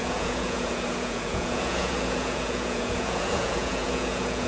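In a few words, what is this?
ski erg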